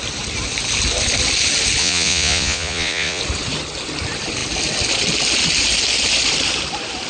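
Wind rumbling on the microphone over a steady wash of small waves lapping against a lake's concrete embankment.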